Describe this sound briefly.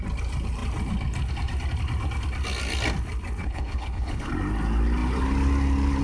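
Mercury 115 outboard motor running under way, with wind and water rushing past.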